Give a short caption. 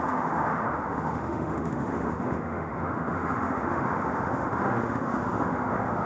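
Motorcycle cruising at motorway speed, its engine and the wind rushing past the helmet-mounted microphone making a steady, even roar.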